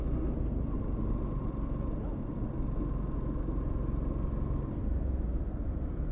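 Motorcycle riding steadily in town traffic, heard from the rider's own bike: its engine running under a constant rumble of road and wind noise.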